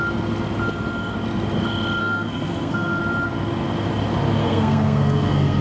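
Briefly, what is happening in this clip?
Vehicle and machinery engines running at a road works site.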